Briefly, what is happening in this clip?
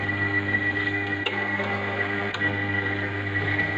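Powder packing machine running.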